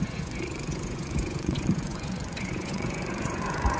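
Bicycle riding along a concrete sidewalk: steady low rumble of the tyres and wind on the microphone, with a few light knocks and thumps, the heaviest near the end.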